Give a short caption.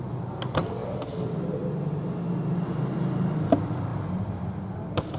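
A steady low motor-like hum with a few sharp clicks and knocks over it.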